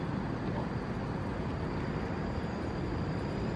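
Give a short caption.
A steady low background rumble with a few faint short clicks and no clear calls.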